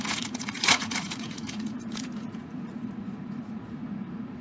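Wrapper of a Topps baseball card pack being torn open and crinkled. The tearing is loudest about a second in and dies down after about two seconds to a faint rustle as the cards come out.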